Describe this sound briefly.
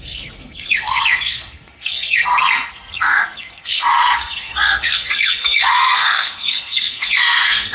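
Indian ringneck parakeets calling.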